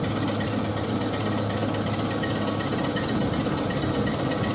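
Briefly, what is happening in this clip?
Diesel locomotive engine running as the locomotive moves slowly along the tracks, a steady low hum that grows gradually louder as it comes closer.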